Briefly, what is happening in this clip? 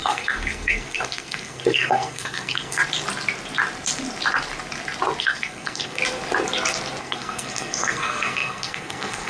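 Masala-coated ivy gourd pieces deep-frying in hot oil in a stainless steel kadai: steady bubbling and sizzling, dotted with many small crackling pops as more pieces are dropped in.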